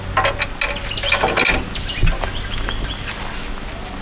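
Scattered light clicks and knocks of a Stedi Type-X Pro LED driving light and its mounting bracket being handled and set in place on a bull bar, with a sharper clink and then a low thump around the middle.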